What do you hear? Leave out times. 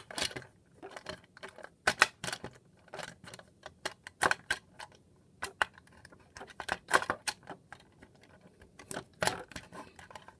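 Hard plastic parts of a Transformers Siege Ultra Magnus action figure clicking, snapping and rattling as they are handled and folded into place.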